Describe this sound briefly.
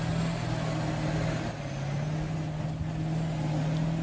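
Heavy truck engine running under load while the truck drives through a fast river, over a rush of water.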